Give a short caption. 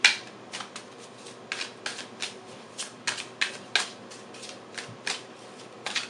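A deck of oracle cards being shuffled by hand.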